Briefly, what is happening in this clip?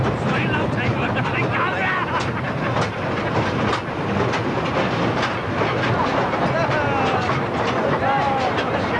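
Underground man-riding train carrying miners along a colliery roadway, its carriages rattling and clattering steadily on the rails with scattered metallic clanks.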